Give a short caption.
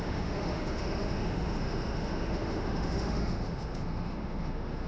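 Running noise of a 500 series Shinkansen at speed, heard inside the passenger cabin: a loud, steady rumble and rush of wheels on rail and air. It sounds hollow and boomy in a tunnel.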